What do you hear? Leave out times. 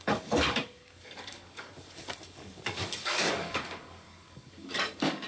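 Kitchen clatter: a pan, its lid and crockery being handled and set down on the hob and worktop, with a run of sharp knocks and clinks.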